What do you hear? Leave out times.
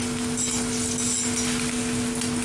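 Beaten eggs frying in hot oil in a stainless steel wok, sizzling, while a fork stirs and breaks them up, scraping and clinking against the wok, with two sharper clinks late on. A steady low hum runs underneath.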